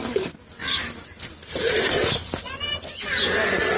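Milk squirting in repeated strokes into a steel pail as a cow is milked by hand. A short, high call that wavers in pitch breaks in about three seconds in.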